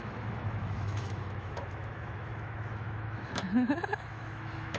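A steady low vehicle hum with a few light clicks as a plastic tailgate letter is pressed into place. A short murmured voice sound comes a little past halfway.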